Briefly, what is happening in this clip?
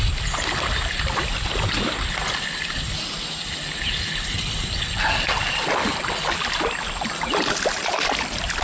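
Hooked chain pickerel thrashing at the surface beside a kayak, throwing up a run of irregular splashes.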